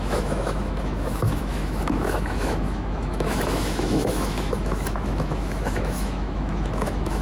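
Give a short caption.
Hands handling and turning a cardboard keyboard box: soft rubbing of fingers on the card, with four light knocks against the box.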